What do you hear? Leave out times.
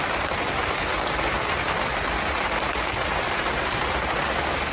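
Rain falling steadily, with individual drops ticking on surfaces.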